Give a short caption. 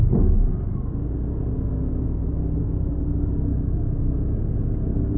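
Motor scooters and cars crawling in congested street traffic: a steady low engine hum, with a few brief louder moments from nearby vehicles.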